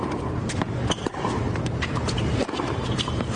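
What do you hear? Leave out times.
Tennis rally on a hard court: sharp racket-on-ball hits, several in a row.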